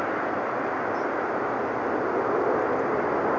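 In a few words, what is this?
jet airliner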